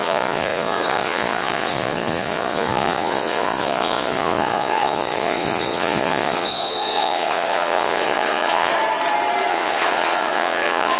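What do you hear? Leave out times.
Basketball game sounds in a school gym: many spectators talking and calling out over the ball being dribbled and sneakers on the court.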